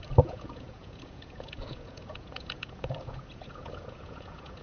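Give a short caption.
Underwater sound picked up by a diving camera: water moving and bubbling, with many scattered faint clicks and crackles and a few sharp knocks.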